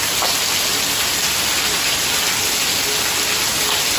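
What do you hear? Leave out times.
Steady rain falling on wet ground.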